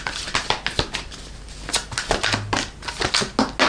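A deck of Angel Messenger oracle cards being shuffled by hand: a run of quick papery flicks and taps as the cards slide over each other, with a short lull midway and a few sharper snaps near the end.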